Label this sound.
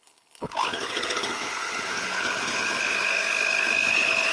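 hand mixer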